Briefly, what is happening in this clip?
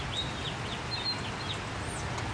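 Steady rain falling during a thunderstorm, with occasional sharp ticks of drops.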